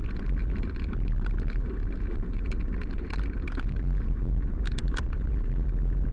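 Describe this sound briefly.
Heavy wind buffeting on the microphone of a camera riding along on a bicycle, with the rumble of tyres on a gravel path and scattered sharp rattling clicks from the bike.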